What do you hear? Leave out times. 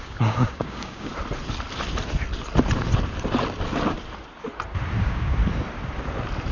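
Mountain bike riding down a wet dirt trail: tyres rolling over the ground, wind buffeting the microphone, and the bike clattering and knocking over roots and bumps.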